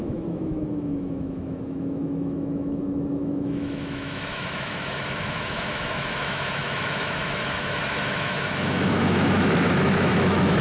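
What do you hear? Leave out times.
Case IH tractors' diesel engines working hard in the field, first the Puma 240 CVX pulling a 6 m rotary power harrow.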